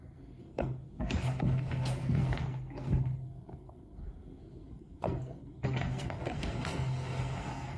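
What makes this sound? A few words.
meat grinder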